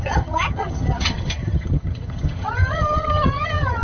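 People's voices: a short exclamation in the first second, then one long, high-pitched, drawn-out vocal cry from about two and a half seconds in to the end, over a low rumble.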